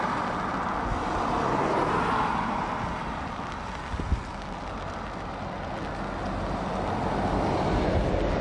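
A convoy of heavy diesel tractor units, MAN and Renault T trucks, driving past with engine hum and tyre noise. The noise grows louder over the last few seconds as the nearest truck comes closer, with a single short knock about four seconds in.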